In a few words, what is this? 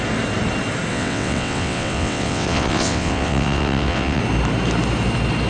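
ambient noise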